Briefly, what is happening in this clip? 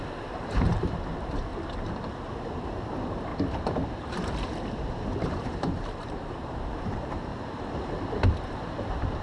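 Wind buffeting the microphone over water lapping against a small boat's hull, with a few sharp knocks.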